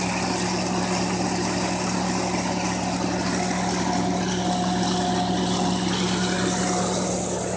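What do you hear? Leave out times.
Tractor-hitched vacuum hazelnut harvester and its tractor running steadily: a low hum with a higher whine that comes and goes, over a strong rushing of air through the suction hoses.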